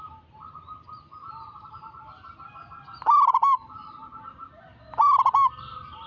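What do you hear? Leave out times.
Zebra dove (perkutut) cooing.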